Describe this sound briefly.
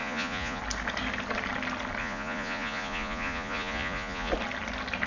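Thick curry sauce boiling hard in an open aluminium pot.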